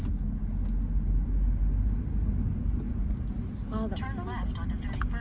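Low, steady rumble of a car's road and engine noise heard from inside the moving cabin. A voice talks over it in the last two seconds.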